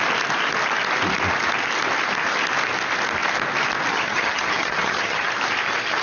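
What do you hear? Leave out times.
Audience applauding steadily, a dense continuous clapping.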